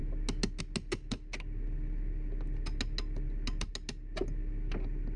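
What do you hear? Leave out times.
Rapid metal ratchet clicks in several quick bursts from a hand-operated ratchet being pumped to tension the lifting rigging, over the steady running of a bucket truck's engine.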